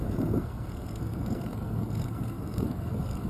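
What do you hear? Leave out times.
Wind and road rumble picked up by a handlebar-mounted GoPro Hero 2 on a moving bicycle, a steady low noise with the odd knock from bumps in the path.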